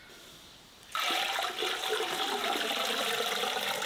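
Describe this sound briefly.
Scattered sharp knocks and clicks at irregular intervals, with faint bird chirps.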